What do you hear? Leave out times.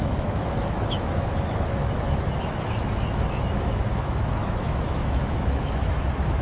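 Steady riverside outdoor background: a low rumble with an even hiss.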